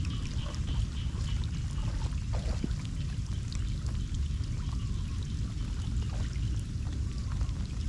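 Rain falling on a flooded road and floodwater running, with many small drop clicks over a steady low rumble.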